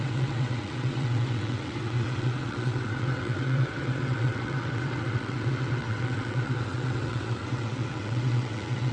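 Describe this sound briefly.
A steady low electrical hum runs throughout.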